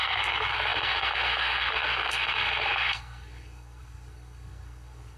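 Radio static hissing loudly from a two-way radio's Bluetooth speaker-microphone, with a couple of sharp clicks. It cuts off suddenly about three seconds in, leaving only a faint hum.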